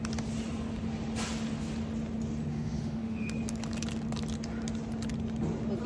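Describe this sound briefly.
Plastic flower sleeves crinkling and rustling with scattered clicks and knocks as bunches of flowers are handled at a shopping cart.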